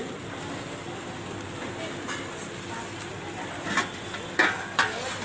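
Aloo tikki frying on a flat iron griddle, a steady sizzle, with a few sharp metal knocks near the end from the spatula and steel plate.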